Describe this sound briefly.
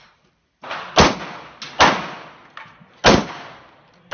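Pistol shots.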